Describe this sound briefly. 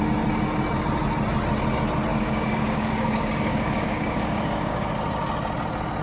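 2004 International 5500i concrete mixer truck's diesel engine idling steadily.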